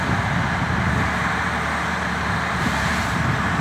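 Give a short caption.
Komatsu 901TX.1 forest harvester's diesel engine running steadily as the machine drives slowly on tracks and chains.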